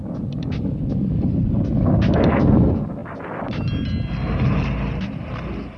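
Inline skate wheels rolling over city pavement: a steady low rumble with scattered clicks from cracks and joints, swelling about one and a half to two and a half seconds in, with wind on the microphone. A brief high ringing tone sounds about three and a half seconds in.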